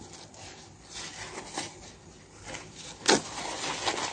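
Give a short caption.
A tissue or cloth rubbing over the glass front of a Samsung Galaxy Note 8 phone, cleaning a smudge off the screen and front camera lens.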